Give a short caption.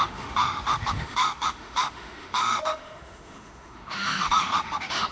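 A flock of greylag and Egyptian geese honking and cackling almost without pause, many rapid calls overlapping.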